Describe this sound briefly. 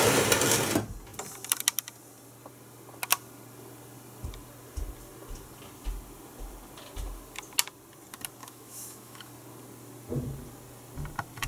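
Hands working on a stainless-steel Landis & Gyr Cardvox 2000 payphone: scattered metal clicks, knocks and clunks.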